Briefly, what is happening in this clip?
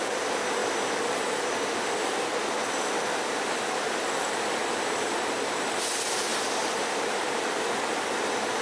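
SEPTA Silverliner IV electric commuter train standing at the platform, its onboard equipment running with a steady hum and faint high whine.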